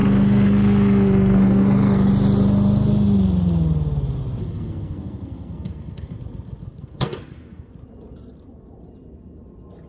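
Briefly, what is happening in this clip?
Masport Contractor petrol lawn mower running steadily.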